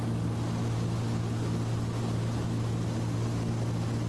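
Cessna T303 Crusader's twin turbocharged six-cylinder piston engines and propellers in cruise, heard inside the cabin as a steady, even low drone.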